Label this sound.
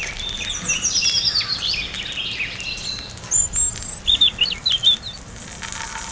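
birds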